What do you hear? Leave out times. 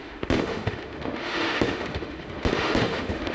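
Fireworks display.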